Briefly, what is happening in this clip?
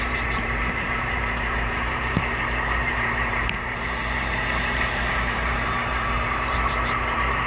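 Model train running on the layout out of sight.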